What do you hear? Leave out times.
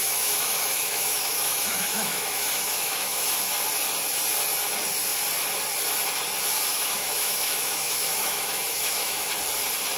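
Electric sheep shears running steadily as they clip the fleece off a sheep.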